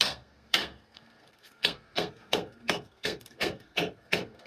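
Hammer striking a chisel against a masonry wall, cutting a channel for a cable line. There are two blows, a short pause, then a steady run of about three blows a second.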